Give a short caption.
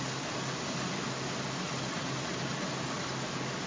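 2002 Elgin Pelican street sweeper running steadily while its hydraulic hopper lowers from the raised dump position: a constant hum under a broad, even hiss.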